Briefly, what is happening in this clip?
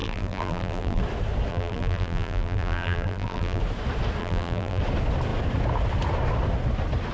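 Wind buffeting the camera microphone on a mountain bike riding fast down a dirt trail, a loud, steady low rumble. Short knocks and rattles from the bike and trail come through at scattered moments.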